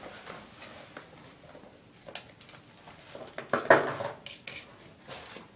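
Things being handled and moved about by hand: scattered light clicks and knocks, with one louder clatter about three and a half seconds in.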